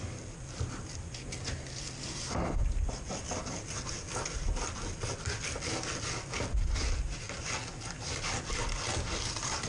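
A knife scraping and cutting through a zander on a cutting board, with many small clicks and scrapes. Two sharper knocks on the board come about two and a half seconds in and near the end.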